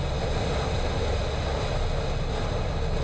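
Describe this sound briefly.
Steady road noise of a car cruising at speed: tyre roar on asphalt and wind rush over a low engine drone, unchanging throughout.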